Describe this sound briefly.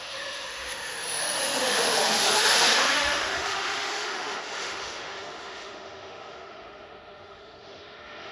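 Turbine-powered radio-controlled model L-39 jet making a fast pass.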